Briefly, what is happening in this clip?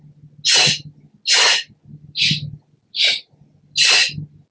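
Forceful, audible yoga breathing.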